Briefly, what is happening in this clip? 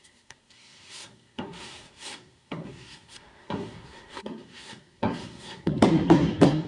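Body filler being spread by hand over a school bus's sheet-metal panels: a series of rubbing, scraping strokes.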